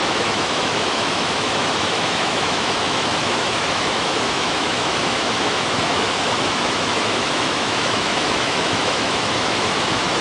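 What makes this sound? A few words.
flowing water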